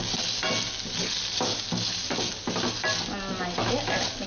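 Onions, green chilli and curry leaves sizzling in coconut oil in a stainless steel pan, with a wooden spatula scraping the pan in several separate stirring strokes.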